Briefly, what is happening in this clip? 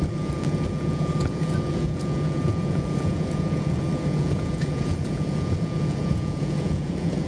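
Cabin noise of an Airbus A320-232 on the ground after landing: its IAE V2500-series engines running at idle, a steady low hum with a thin steady whine over it, heard from a window seat over the wing.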